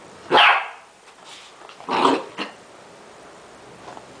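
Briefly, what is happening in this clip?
Golden retriever puppy barking at a hair dryer, about ten short barks, single or in quick pairs.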